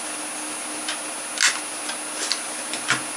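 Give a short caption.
Scattered light clicks and taps from handling a plastic drinking straw, a piece of cardboard and a hot glue gun on a tabletop, irregular and quiet.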